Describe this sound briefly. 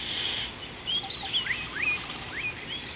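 Outdoor bush ambience.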